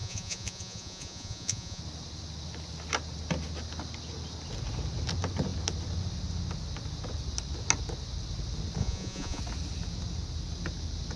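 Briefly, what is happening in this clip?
Hand screwdriver driving small screws into a plastic ice-chest hinge.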